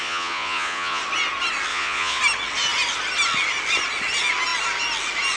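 A large flock of gulls calling all at once: a dense, unbroken chorus of many overlapping cries, from birds massed to feed on a run of hooligan (eulachon).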